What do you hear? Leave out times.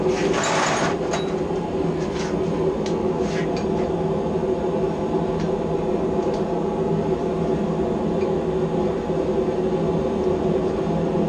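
Hammer blows on a chisel held against hot steel on an anvil, a few sharp ringing strikes in short groups, over a steady droning hum.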